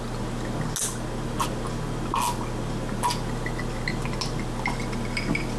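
Two people drinking from glasses: scattered gulps and small mouth clicks, about one a second, over a steady low hum.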